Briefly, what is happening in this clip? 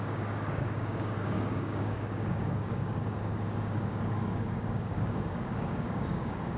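Steady engine drone of a turbocharged Pontiac Grand Prix 3.1 V6, with tyre and wind noise, heard from inside the cabin while cruising.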